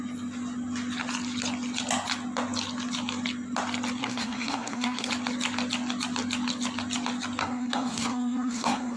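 Metal spoon stirring and scraping a thick mix of mayonnaise and butter in a plastic bowl, with many quick, irregular clicks and taps against the bowl. A steady low hum runs underneath.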